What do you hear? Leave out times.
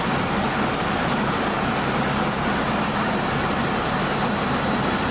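Helicopter cabin noise: the engine and rotor's steady drone, with several constant hums underneath, heard from inside the cabin.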